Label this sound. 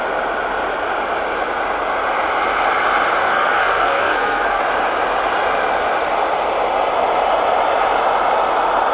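snow gun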